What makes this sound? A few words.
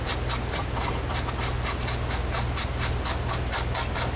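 fishing reel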